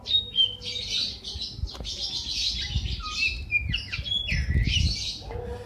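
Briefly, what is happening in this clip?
Caged Oriental magpie-robin (kacer) singing: a long run of varied phrases in short bursts with brief pauses between them. A few low rumbles sit underneath.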